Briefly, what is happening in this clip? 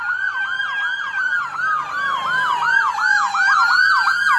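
Several police cruiser sirens sounding together, overlapping slow rising-and-falling wails with bursts of fast yelping sweeps, over the low rumble of passing vehicles.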